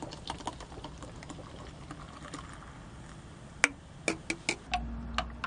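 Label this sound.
pouring drink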